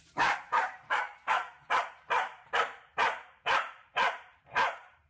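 Welsh corgi puppy barking in a quick run of about eleven sharp barks, two to three a second, stopping about a second before the end. One sharp knock comes just before the first bark.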